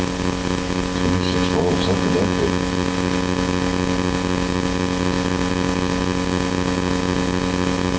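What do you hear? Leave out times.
Steady electrical buzz on the recording, a low hum with a ladder of higher tones that keeps an even level throughout, which the uploader thinks is interference from the radio transmitter.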